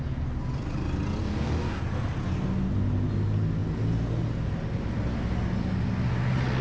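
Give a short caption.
Street traffic: motor vehicle engines running and passing.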